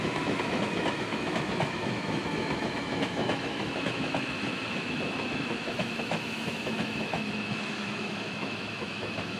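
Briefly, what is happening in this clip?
Tobu 500 series Revaty electric express train approaching and passing close by. After a quiet start.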